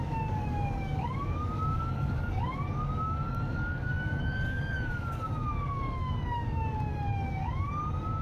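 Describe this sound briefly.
Ambulance siren heard from inside the cab.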